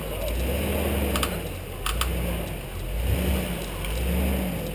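Nissan GU Patrol's TB45 4.5-litre straight-six petrol engine pulling off-road, its revs rising and falling in swells about once a second, with a few short sharp knocks.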